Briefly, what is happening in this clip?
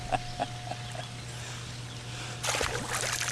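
Caught fish being handled and put back over the side of a bass boat: small taps.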